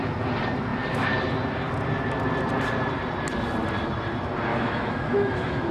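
Airplane flying overhead: a steady rumble with a thin high whine that slowly falls in pitch.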